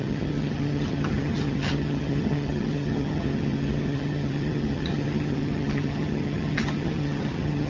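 Steady low hum of a running fan or appliance motor, with a few faint clicks.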